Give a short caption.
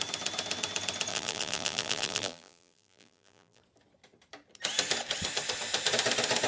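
Drill-driven nibbler attachment punching its way through sheet metal in a rapid, even clatter.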